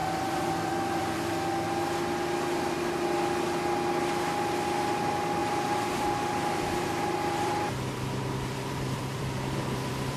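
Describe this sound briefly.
Honda four-stroke outboard motor driving an aluminum boat at speed, with water and wind rushing past.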